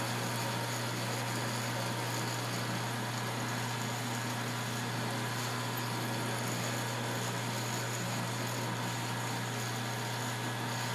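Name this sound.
drill press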